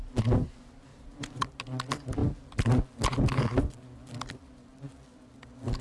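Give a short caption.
European hornets buzzing close by in flight around their freshly disturbed nest, a steady low drone, with many sharp knocks and taps close to the microphone.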